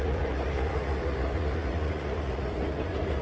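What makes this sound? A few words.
steam locomotive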